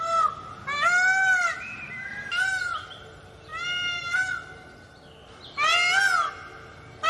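Indian peafowl giving a series of loud, short honking calls at irregular intervals, about eight in all, some in quick pairs.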